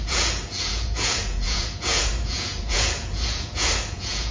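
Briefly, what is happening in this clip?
A woman breathing forcefully in and out through her nose in a quick, even rhythm: paced yoga breathing timed to shoulder shrugs.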